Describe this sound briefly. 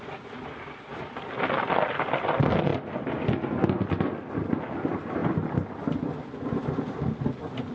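Heavy rain drumming on an aluminium sailboat's deck, heard from inside the cabin.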